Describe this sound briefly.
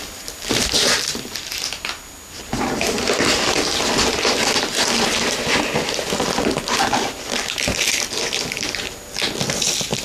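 A cardboard box being opened and unpacked by hand, its flaps and packing paper rustling and crinkling in irregular bursts.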